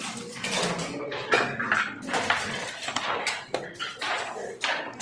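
Backgammon checkers and dice clattering on the board as the players move in quick turns: a fast, uneven run of sharp clicks and knocks.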